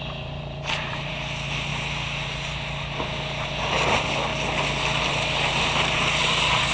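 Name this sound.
car fire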